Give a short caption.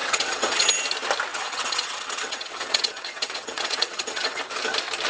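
Vintage 1974 Nishijin 'Switcher' recirculating pachinko machine in play: a steady, dense clatter of steel balls ricocheting off the playfield pins and rattling through the machine, with a few brief high rings.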